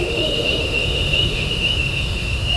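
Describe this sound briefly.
Night-time forest ambience: insects chirring in a steady, fast, high trill over a low rumble.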